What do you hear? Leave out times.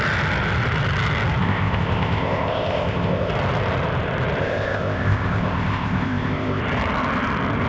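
Hornet fighter jet engines running at high power, a loud steady roar.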